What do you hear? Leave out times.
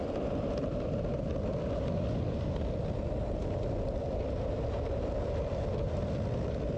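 Skateboard wheels rolling on rough asphalt, a steady loud roar, with wind on the microphone.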